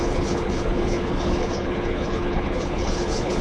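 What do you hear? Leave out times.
Passenger train running at speed, heard from inside the carriage: a steady rumble with a constant droning hum through it.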